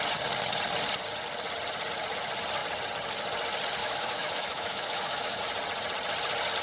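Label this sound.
firework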